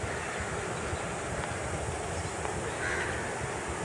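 A crow caws once about three seconds in, over the steady low rumble of an approaching diesel-hauled train.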